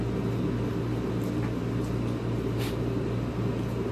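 A steady low mechanical hum, like a running motor or fan, with two faint short clicks.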